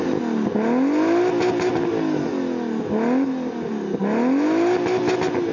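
Turbocharged Toyota Supra engine in a VAZ-2104, free-revved at standstill through its exhaust: four or five blips of the throttle, pitch rising and falling, the later ones held for a second or two, with a few short crackles.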